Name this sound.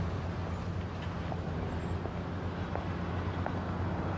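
car traffic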